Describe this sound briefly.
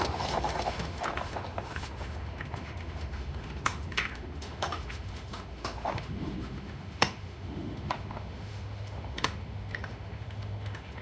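Raccoons, a mother and her kits, at close range, chewing and scuffling. Many small clicks and scratches are scattered throughout, with a few soft calls passing between them.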